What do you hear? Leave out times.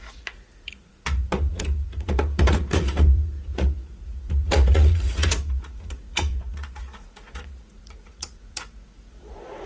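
3.5-inch WD Red Plus drives in their trays being slid and clicked into the bays of a Synology RS422+ rackmount NAS: a run of plastic and metal clicks and knocks with dull thumps.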